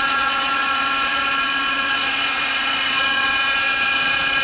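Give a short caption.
Proxxon MF 70 mini milling machine's spindle running with a steady whine as its small end mill cuts a shim out of thin beer-can aluminium.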